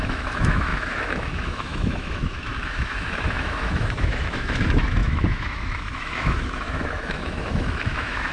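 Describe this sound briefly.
Mountain bike rolling fast down a dirt singletrack: wind buffeting the microphone over a low tyre rumble, with frequent short knocks and rattles as the bike goes over bumps.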